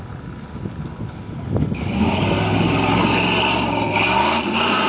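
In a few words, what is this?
pickup truck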